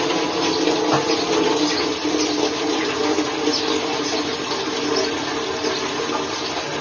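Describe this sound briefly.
An outdoor water tap running steadily into a basin.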